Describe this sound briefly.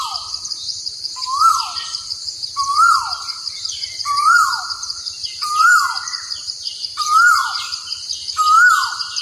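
Birdsong ambience.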